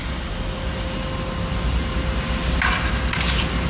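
Two sharp metal clicks about half a second apart, a little under two and a half seconds in, from the small puller and the delivery valve seat of an inline injection pump being handled. Under them runs a steady low background hum.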